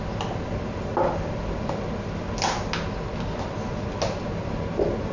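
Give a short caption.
Thick masala gravy cooking in a non-stick kadai: bubbles bursting through the paste in about six sharp, irregular pops over a steady low hiss.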